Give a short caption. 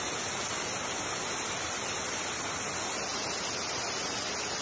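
Heavy rain falling, a steady, even hiss that holds at the same level throughout.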